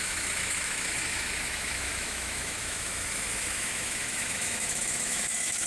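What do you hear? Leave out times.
Heavy diesel lorries climbing a hill with engines running loud, mixed with passing cars and motorcycles.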